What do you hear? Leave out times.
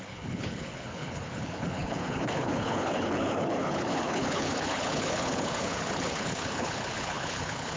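Klv 51 rail motor trolley's diesel engine running as it passes and drives off along the track.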